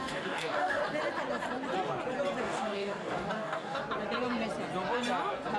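Several people talking over one another in lively, indistinct conversation, with voices overlapping throughout.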